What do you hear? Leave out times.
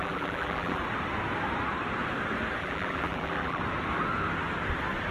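Wave pool surf washing up onto a shallow beach in a steady rushing roar, with the faint voices of a crowd of swimmers mixed in.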